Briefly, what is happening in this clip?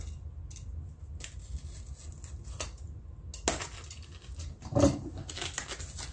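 Bubble wrap and packing tape rustling and crinkling as they are cut with a box cutter and peeled away, with scattered sharp clicks and crackles.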